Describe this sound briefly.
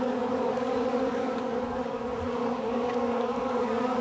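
Many honeybees buzzing around a tray of wax cappings, a steady drone of wingbeats.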